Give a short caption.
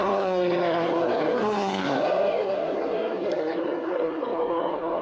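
Tuned twin-turbo 4.4-litre V8 of a BMW M6 F13 at full throttle, its rear tyres spinning. The engine note rises, dips and climbs again as the car pulls away past.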